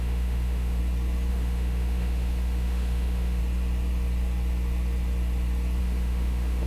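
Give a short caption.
Steady low electrical mains hum.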